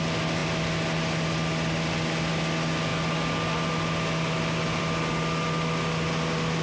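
A steady mechanical hum with a constant rushing noise over it, even and unchanging throughout.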